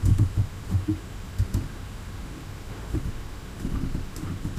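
Computer keyboard keystrokes: irregular clicks in short runs with pauses between, as a terminal command is typed.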